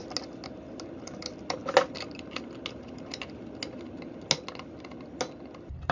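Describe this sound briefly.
Irregular small metallic clicks and taps of pliers working at the clip and metal parts on the recoil starter pulley of a Johnson 5.5 hp outboard, over a faint steady hum.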